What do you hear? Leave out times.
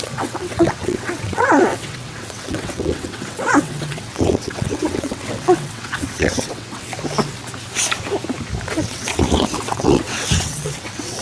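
Two-week-old bullmastiff puppies nursing, with short squeaks and grunts scattered throughout, mixed with wet licking and suckling sounds from the mother and litter.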